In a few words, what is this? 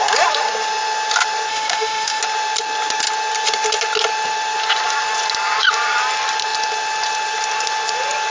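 clamps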